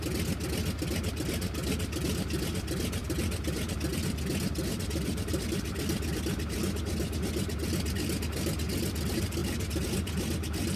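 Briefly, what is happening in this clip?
Spartan Executive's Pratt & Whitney R-985 nine-cylinder radial engine starting.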